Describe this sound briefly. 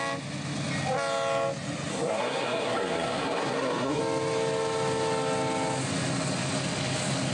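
Diesel locomotive's multi-chime air horn sounding the long, long, short, long grade-crossing signal as a ballast train approaches. After the horn stops, the locomotives' engines and the steel wheels of the hopper cars are heard running past on the rails.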